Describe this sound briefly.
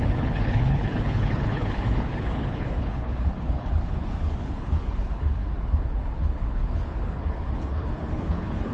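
Heavy road traffic on a busy dual carriageway.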